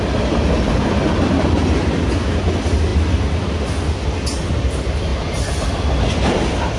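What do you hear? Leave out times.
Heavy CN freight train rolling past, a steady low rumble of wheels on rail.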